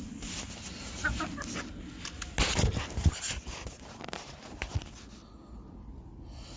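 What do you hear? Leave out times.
Domestic hens clucking in a wooden chicken coop.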